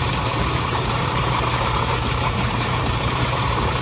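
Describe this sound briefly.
Koi pond water: a steady rush of churning water with a constant low hum underneath.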